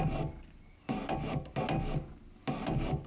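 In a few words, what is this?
lathe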